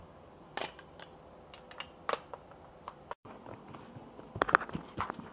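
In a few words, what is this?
shape sorter toy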